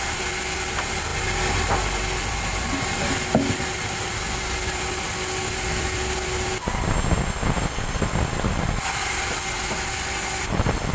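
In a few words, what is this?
band saw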